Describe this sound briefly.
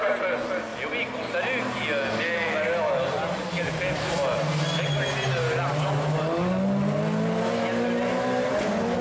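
Several Division 4 rallycross cars racing, their engines revving hard. The pitch climbs and drops again and again with gear changes and lifts for corners.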